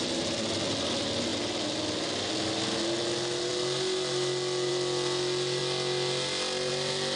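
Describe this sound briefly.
A four-wheel-drive pulling truck's supercharged engine runs at full throttle through a pull.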